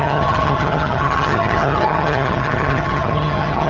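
Busy city-street ambience: passers-by chatting over a steady low rumble of traffic, with a thin steady tone running through it.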